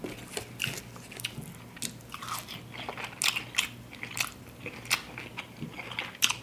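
A person biting and chewing crispy fried chicken wings: many sharp, irregular crunches of the fried skin between quieter chewing.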